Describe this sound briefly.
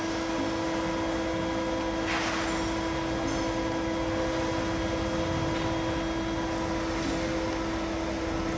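Sheet-metal shop machinery running with a steady motor hum and a fixed whine.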